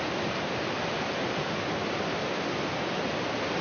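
Fast mountain river rushing over boulders in whitewater rapids: a loud, steady rush of water.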